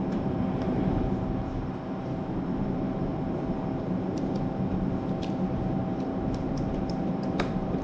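Steady mechanical hum of kitchen machinery, an even noise carrying several steady tones. A few faint light clicks come from the spatula touching the steel mixing bowl as the batter is poured and scraped out.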